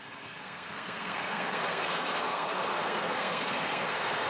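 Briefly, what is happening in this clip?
Passenger train approaching and passing close by.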